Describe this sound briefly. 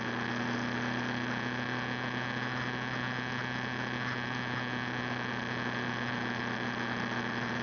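Motorcycle engine running at highway cruising speed, mixed with a steady rush of wind.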